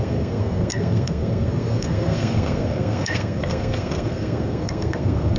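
Steady low background rumble of a busy exhibition hall heard from inside a parked truck cab, with scattered sharp clicks and ticks.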